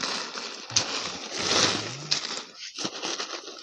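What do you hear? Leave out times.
Hands rummaging through a pile of freshly picked olives, dry olive leaves and twigs on a tarp: dry rustling and crackling.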